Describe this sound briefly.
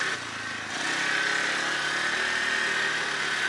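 ATV engine running under way, its pitch rising and falling with the throttle.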